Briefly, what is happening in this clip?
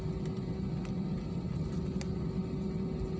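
Airbus A320-family airliner's jet engines at taxi power, heard inside the cabin: a steady low rumble and hum with a held tone above it.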